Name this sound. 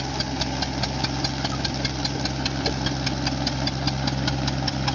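tractor engine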